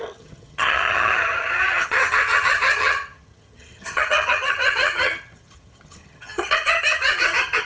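Baby girl laughing in bursts of quick, high-pitched giggles, each about a second long with short pauses between. The first burst, about half a second in, opens with a longer drawn-out squeal, and another burst starts at the very end.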